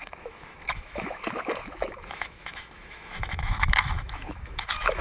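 A hooked fish being reeled in through the shallows: water sloshing and splashing, with quick clicks and scrapes from the reel and tackle. A low rumble comes in about three and a half seconds in.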